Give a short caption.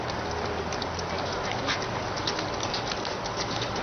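Footsteps of a stream of runners on a paved path: irregular light slaps of running shoes over steady outdoor background noise.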